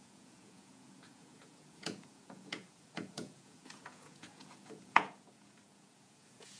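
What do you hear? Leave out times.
A door swinging shut slowly under a hydraulic door closer that is set to close too slowly.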